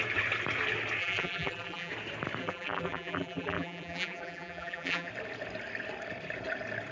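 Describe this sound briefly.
Water running and splashing through a homemade plastic-barrel fish-pond filter and its PVC pipes, with a few sharp clicks and knocks scattered through.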